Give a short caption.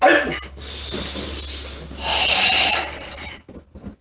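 Forceful Sanchin kata breathing: long, hissing breaths forced out and drawn in through a tensed throat.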